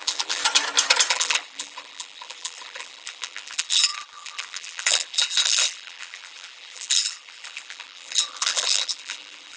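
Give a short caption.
Irregular metallic clinks, clatters and rubbing as welding gear is handled and stowed on its cart.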